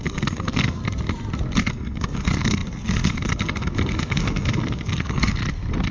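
Steady wind rush and buffeting on the microphone of a camera riding along a paved path, with a low rumble of wheels over the surface.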